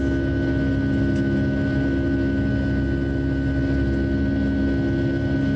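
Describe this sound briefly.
Jet airliner cabin noise from a window seat in flight: the engines and airflow make a loud, steady drone, with a constant low hum and a thin high whine over it.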